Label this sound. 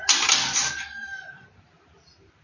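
table saw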